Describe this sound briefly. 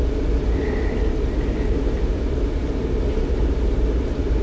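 Steady low room noise, a dull hum and hiss with no distinct events, with a few faint brief high chirps scattered through it.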